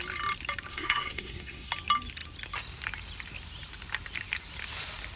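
A few light clinks of cookware in the first half, then a steady hiss that starts suddenly about halfway through.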